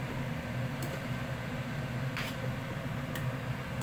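Cooking utensil knocking against a nonstick wok as stir-fried noodles are tossed: a few sharp clicks about a second apart, the loudest about two and a half seconds in, over a steady hiss.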